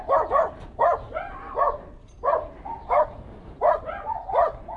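A dog barking over and over, about two barks a second, in short runs.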